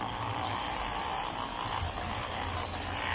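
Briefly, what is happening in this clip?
Corded electric dog-grooming clipper running with a steady buzz as it shaves a dog's long coat.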